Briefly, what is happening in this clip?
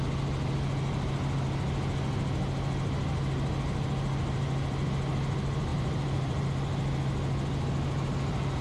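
Robinson R44 helicopter in flight, heard from inside the cabin: a steady, loud drone of rotors and engine with a strong low hum that holds constant throughout.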